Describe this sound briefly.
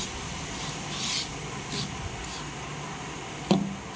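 Hands shifting a small plastic-cased 12 V motorcycle battery on a stone floor: short scraping and rubbing sounds.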